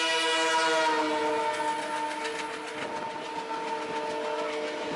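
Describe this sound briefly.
Horn of a WDG3A ALCO diesel-electric locomotive blaring as it passes at speed.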